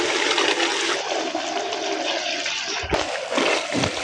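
Boiled split lentils poured into hot fried masala in a clay pot, sizzling and hissing steadily.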